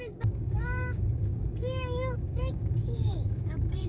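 Steady low rumble of a car driving, heard from inside the cabin, starting abruptly about half a second in. A few short, high-pitched voice sounds come over it.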